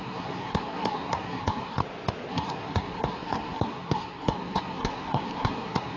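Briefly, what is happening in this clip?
Stone pestle pounding chilies and garlic in a coconut-shell bowl.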